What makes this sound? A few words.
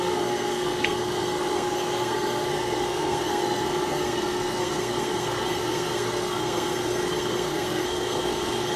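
stand mixer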